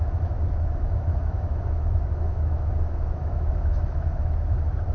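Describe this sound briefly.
Steady low drone of a Thor Vegas motorhome cruising at highway speed: engine and road noise.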